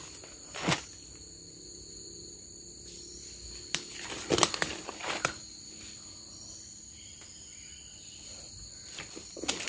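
Footsteps through forest undergrowth: scattered crackles and rustles of leaves and twigs, loudest about half a second in, midway and near the end. Underneath, insects drone steadily at two high pitches.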